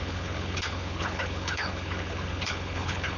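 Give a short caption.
Small loader tractor's engine idling steadily, with irregular sharp clicks and knocks over it, about a dozen in all.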